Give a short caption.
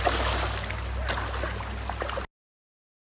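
Shallow gravel-bottomed creek running and gurgling over stones.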